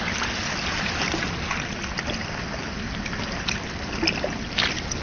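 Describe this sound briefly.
Sea waves washing over a beach of rounded pebbles, with many small sharp clicks as the stones knock together in the moving water.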